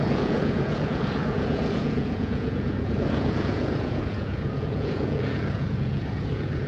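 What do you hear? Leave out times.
Union Pacific diesel freight locomotive running with a steady low engine drone, mixed with the rumble of the train's cars, fading gradually as the train pulls away.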